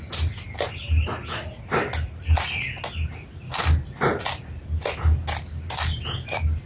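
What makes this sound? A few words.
dove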